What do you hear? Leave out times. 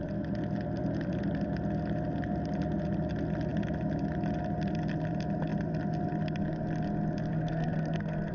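Steady motor hum heard underwater, a low drone with a higher steady whine over a hiss.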